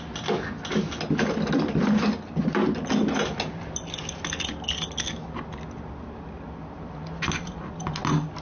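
Parts of a Saito FA-82 model glow engine and hand tools being handled on a workbench: small metal clicks and clinks, many in the first few seconds, then a lull, two sharp clicks, and a busy run of clinks near the end.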